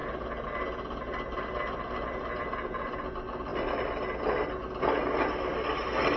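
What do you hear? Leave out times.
A drill press runs with a steady motor hum while a tapered bit reams out the inside of a brass tube. Two bouts of harsh metal-cutting noise come as the tube is fed onto the bit.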